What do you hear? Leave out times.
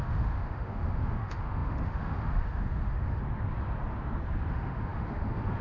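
Wind blowing across the camera microphone: a steady rumbling hiss, with a few sharp clicks.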